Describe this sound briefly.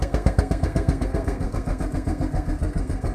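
Old Hofherr (HSCS) tractor's single-cylinder hot-bulb engine running with a fast, even thumping beat while the tractor moves slowly.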